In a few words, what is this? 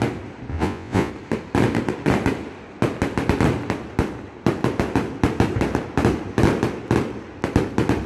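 fireworks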